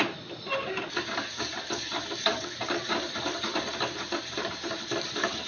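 Mustard seeds, chana dal and urad dal sizzling and crackling in a small pan of hot oil, with many quick irregular pops over a steady hiss, while a wooden spoon stirs them against the steel pan.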